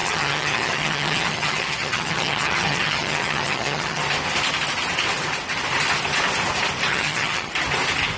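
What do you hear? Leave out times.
Hail pelting down: a dense, continuous clatter of hailstones hitting the ground and nearby surfaces, mixed with the rush of heavy rain.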